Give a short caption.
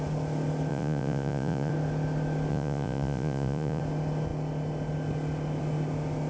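A boat's outboard motor running steadily, its pitch holding constant throughout.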